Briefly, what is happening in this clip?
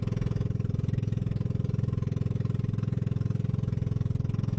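Small motor of a wooden outrigger fishing boat running steadily at cruising speed, with the hiss of water rushing past the hull.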